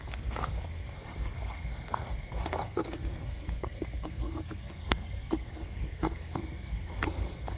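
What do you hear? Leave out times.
Steady night chorus of insects with a pulsing high trill, under scattered soft footsteps and rustling through wet vegetation.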